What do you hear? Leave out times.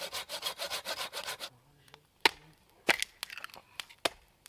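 Hand saw cutting thick dry branches in several bouts of quick back-and-forth strokes.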